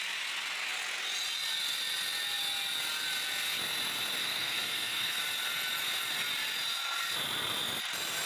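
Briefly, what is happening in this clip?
Handheld angle grinder cutting through a granite slab with a diamond disc: a loud, steady high whine over a rough grinding hiss.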